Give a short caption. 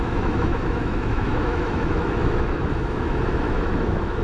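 Honda XRE300's single-cylinder engine running steadily at a road cruise of about 50 km/h, mixed with steady wind rush on the microphone.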